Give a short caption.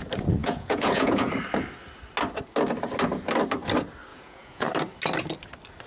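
Hand ratchet clicking in quick runs while working loose a stiff, cross-threaded bolt holding the window regulator inside a car door.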